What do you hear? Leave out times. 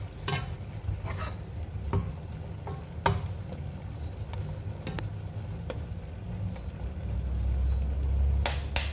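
A metal spoon knocking and scraping against the side of an aluminium pot at irregular intervals, over a soft steady sizzle of fish pieces cooking inside.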